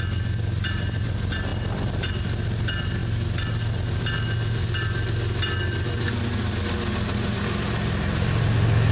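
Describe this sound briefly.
CSX freight train passing close by.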